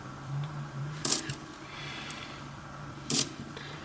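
UK 20p coins clicking against each other as they are handled in the fingers: two light clicks, about a second in and again a little after three seconds, with a small tick between, over a faint steady hum.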